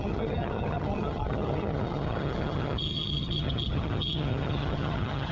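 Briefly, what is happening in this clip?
Wind noise and engine rumble from a sport motorcycle riding at speed through city traffic, heard from a rider-mounted action camera.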